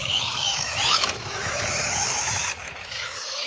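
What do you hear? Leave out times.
Tamiya TL-01 radio-controlled car's electric motor and drivetrain whining, rising and falling in pitch with the throttle, as it drives on loose dirt, with tyres scraping and crunching on the grit.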